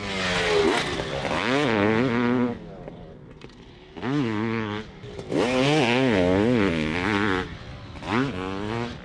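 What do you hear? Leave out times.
2006 Honda CR500's single-cylinder two-stroke engine under hard riding, its pitch rising and falling through repeated bursts of full throttle with short lulls where the rider rolls off between them.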